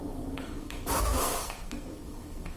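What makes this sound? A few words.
breathing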